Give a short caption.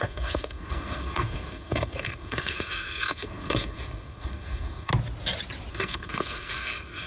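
Cardstock panels being folded along score lines and burnished with a bone folder, with soft rubbing and scraping of the folder over the paper. Scattered light taps and clicks come as the panels are pressed and set down on the craft mat.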